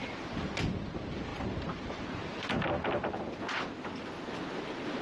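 Wooden panel knocking and clattering onto wooden deck boards, over steady wind noise on the microphone. There is one knock about half a second in, then the loudest burst of quick knocks about two and a half seconds in, and another knock a second later.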